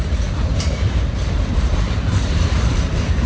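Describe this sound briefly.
Triple Crown RoadRailer trailers of a freight train rolling past on their rail bogies: a steady rumble of steel wheels on the track, with occasional clicks from the wheels at rail joints.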